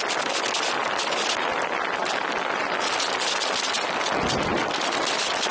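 Wind buffeting the microphone of an open-top car driving at speed, a steady rushing noise that flutters constantly. A heavier low gust booms about four seconds in.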